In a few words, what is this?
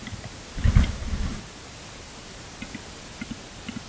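capercaillie wings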